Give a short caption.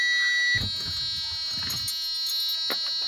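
A few clicks and knocks in a truck cab.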